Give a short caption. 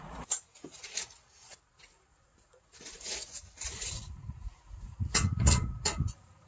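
Close handling sounds of marking out a timber beam: a padded jacket rustling, with scattered scrapes and taps of a square and pencil on the wood.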